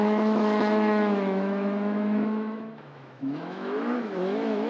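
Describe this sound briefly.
Toyota Starlet rally car's four-cylinder engine revving hard as it drifts on loose gravel, the revs climbing and falling with throttle and gear changes, over the hiss of thrown gravel.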